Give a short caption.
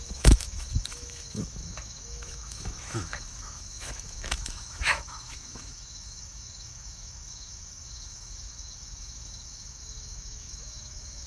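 Bacon sizzling in a pan: a steady high hiss with scattered sharp pops.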